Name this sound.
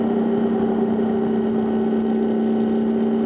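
motorcycle engine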